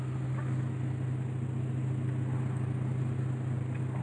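A steady low hum with no other sound of note: the room's constant background drone.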